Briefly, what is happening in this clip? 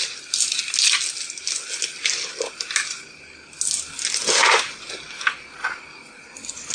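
Dry starch-coated soap roses and soap pieces crunching and crumbling between the fingers, with crinkling. Irregular bursts of crackling, separated by short pauses.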